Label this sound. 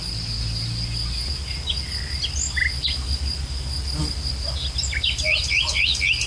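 birds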